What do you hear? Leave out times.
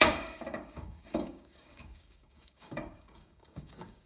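Splined outer end of a new front CV axle being worked into a Honda Civic's steering knuckle hub by hand.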